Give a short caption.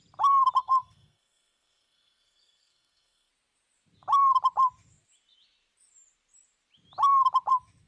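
Zebra dove (perkutut) cooing.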